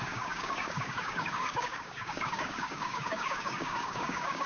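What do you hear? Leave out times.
A large flock of broiler chickens calling all at once: a dense, steady chatter of many overlapping short calls that never lets up.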